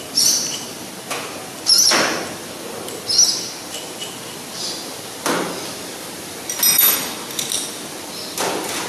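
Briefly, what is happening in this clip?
Hand tools working a cylinder head stud into a Ferguson TEA20 engine block.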